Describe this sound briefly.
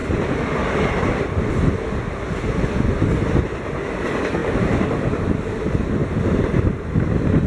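Horn of a passing Indian Railways electric locomotive hauling the Garib Rath express through a station at speed: three chord blasts.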